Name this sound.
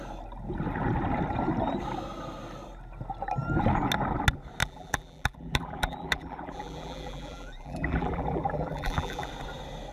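diver breathing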